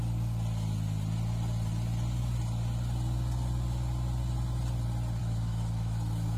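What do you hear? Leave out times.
Diesel engine of a Yanmar YTB800 mini excavator running steadily while it digs, its pitch dipping slightly now and then.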